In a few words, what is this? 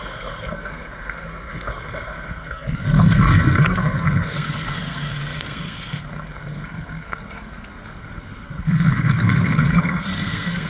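scuba bubbles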